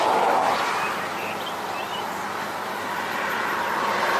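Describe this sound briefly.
Road traffic.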